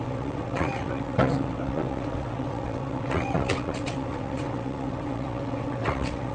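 Steady low machinery hum with a few light knocks and clicks as a jet ski hanging from a davit is lowered and settled onto its cradle. The loudest knock is about one and a half seconds in, and a quick cluster of clicks follows a couple of seconds later.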